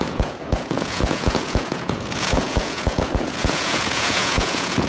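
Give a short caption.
Fireworks display.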